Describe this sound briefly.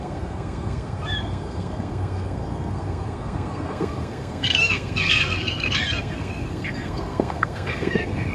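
A flock of parakeets calling: short, high-pitched calls in clusters of a few, with quieter gaps between.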